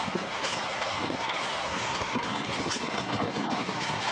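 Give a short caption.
Metra commuter train of bilevel gallery cars rolling slowly past, wheels clicking irregularly over rail joints and switches. A faint thin wheel squeal rises and falls over the steady rumble of the cars.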